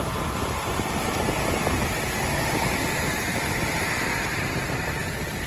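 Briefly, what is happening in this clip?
Tractor pulling a 6-metre Horizon DSX direct drill through a field, the engine running steadily under load as the drill works in the ground.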